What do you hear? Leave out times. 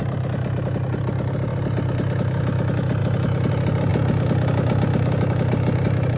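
Stock Suzuki RM85's 85cc two-stroke single-cylinder engine idling steadily on its stand.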